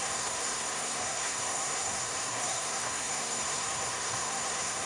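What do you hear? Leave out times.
Steady whir and hiss of a running 8mm movie projector.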